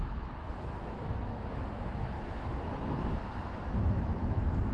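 Outdoor city ambience: a steady low rumble that grows louder about three and a half seconds in, with a faint engine-like hum.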